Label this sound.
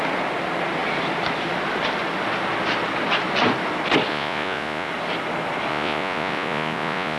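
motorcycle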